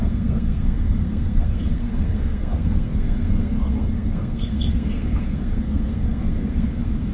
頭城鎮港口里, Yilan County - In the parking lot
Birdsong, Very hot weather, Traffic Sound
Toucheng Township, Yilan County, Taiwan, 7 July 2014